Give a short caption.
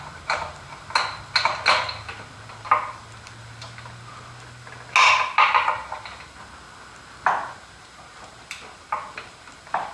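Scattered metallic clinks, taps and clicks of a socket wrench knocking against a Vanguard mower engine as it is worked into a cramped space to reach a spark plug.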